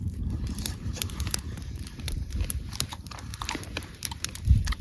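A small wood campfire crackling and popping in irregular sharp ticks over a steady low rumble, with two louder low thumps near the end.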